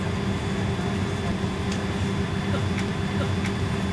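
Steady cabin hum inside a Boeing 777 airliner, a low drone with a thin high whine over it, with a few faint ticks.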